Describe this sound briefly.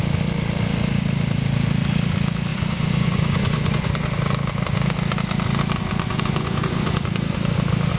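Small Honda Ruckus scooter engines running as a group rides along, the engine pitch rising and falling as they rev.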